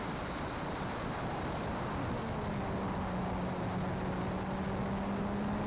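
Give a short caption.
P-51 Mustang's engine and propeller droning in flight under heavy wind rush on the onboard microphone.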